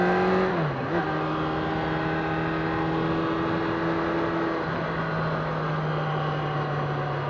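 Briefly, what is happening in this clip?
Engine of a small vehicle heard onboard while it is driven around a short circuit. The engine note holds steady.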